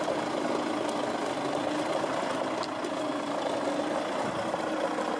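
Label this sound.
truck engine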